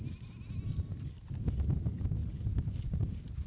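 A domestic goat bleats once near the start, a short wavering call, over a steady low rumble of wind on the microphone.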